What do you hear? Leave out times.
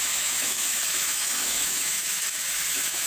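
Small whole potatoes frying in oil in a steel wok, a steady sizzle.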